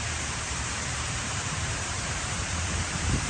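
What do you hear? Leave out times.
Steady rushing hiss of water sheeting down a tall fountain wall and splashing into the trough at its base.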